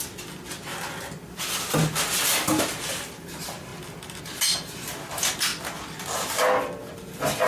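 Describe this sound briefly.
Foam packing blocks and metal parts being handled and lifted out of the steel barrel of a pellet smoker: scattered knocks, clinks and rubbing.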